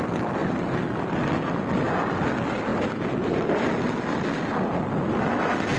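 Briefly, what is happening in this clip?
Steady wind rush over the microphone while riding a motorcycle, with the vehicle's running and road noise underneath.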